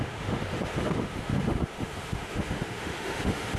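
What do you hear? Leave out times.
Vehicle cabin noise on the move over a rough, potholed road: a steady engine and road rumble with frequent irregular knocks and rattles as the vehicle jolts.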